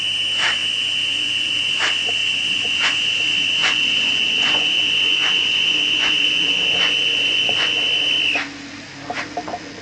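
Döhler & Haas sound decoder in an Arnold BR 18.5 model steam locomotive, playing through the model's small speaker: a steady high tone with a soft beat about once a second. The tone cuts off suddenly about eight and a half seconds in, leaving only a few faint clicks.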